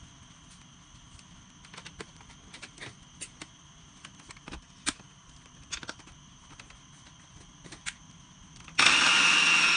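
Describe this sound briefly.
Scattered small clicks and knocks of handling on a kitchen counter.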